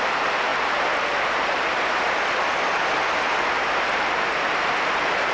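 Arena audience applauding steadily, a dense even clatter of many hands.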